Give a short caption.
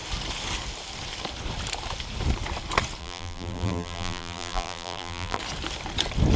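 Mountain bike ridden along a rough dirt trail, heard from a chest-mounted action camera: wind buffets the microphone while the tyres run over the ground and the bike rattles and knocks over bumps.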